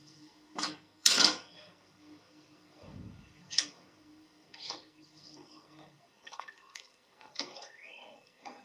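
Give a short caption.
Metal utensils clinking and knocking against an aluminium cooking pot as a steel strainer and a spoon work in the broth. Scattered single clinks.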